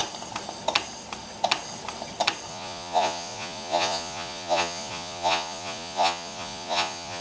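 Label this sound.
steam engine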